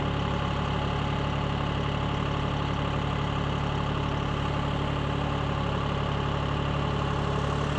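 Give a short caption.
Stihl MS 500i two-stroke chainsaw at full throttle.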